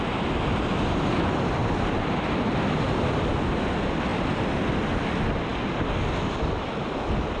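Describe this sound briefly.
Rushing river whitewater splashing steadily around a wildwater racing kayak running down rapids, with wind rumbling on the microphone.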